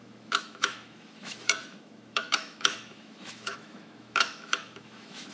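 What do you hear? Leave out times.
Sharp metal clicks and clinks, often in quick pairs, from a lever-type valve spring compressor pressing down valve springs and retainers on a cylinder head while the valve keepers are set.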